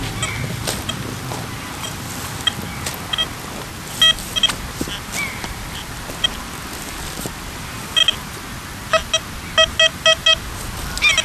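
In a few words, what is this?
metal detector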